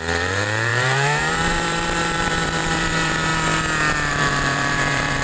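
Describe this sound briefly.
Komatsu G2KC two-stroke brush cutter engine idling.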